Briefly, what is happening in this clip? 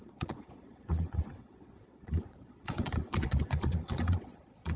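Typing on a computer keyboard in irregular bursts of keystrokes.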